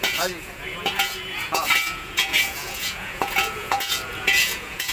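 Metal cooking utensils clinking and clanging at a street-food stall's counter. It is an irregular run of sharp strikes, each ringing briefly.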